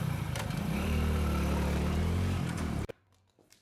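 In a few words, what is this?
motorcycle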